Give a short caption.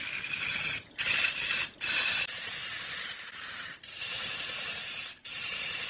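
A turning tool cutting into a spinning block of wood on a wood lathe: a scraping, shaving noise in a series of short passes that start and stop abruptly.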